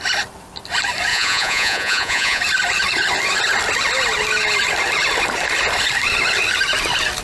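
Spinning reel being cranked steadily, its gears whirring as line is wound in on a hooked bass, with a brief pause about half a second in.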